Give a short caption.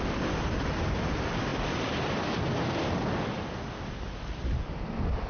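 Surf breaking and washing over rocks at the foot of a seawall, a steady rush that swells and eases as the waves come in.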